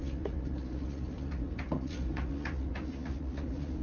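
Steady low hum with a quick run of light clicks and taps from about one and a half seconds in, from dogs moving about on a hard floor around metal food bowls.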